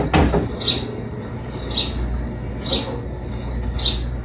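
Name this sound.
television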